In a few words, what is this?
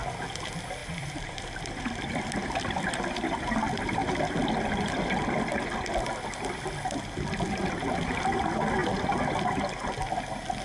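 scuba bubbles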